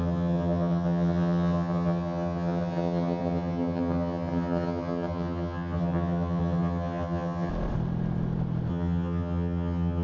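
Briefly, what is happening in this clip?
Kawasaki ER-6n's parallel-twin engine running under way, its note rising and dropping several times with throttle and gear changes, over a steady low wind rumble on the microphone.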